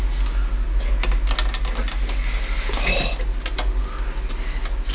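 Quick, irregular clicks and taps of a screwdriver against a graphics card and its plastic fan shroud as the shroud is lined up and screwed back on.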